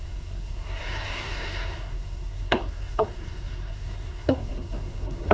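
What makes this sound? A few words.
lathe handwheel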